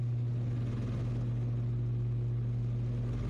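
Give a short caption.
Twin Rolls-Royce Merlin piston engines of a de Havilland Mosquito running at a steady cruise drone, heard from inside the cockpit in flight with the rush of air over the canopy.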